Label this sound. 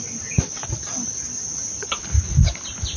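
insects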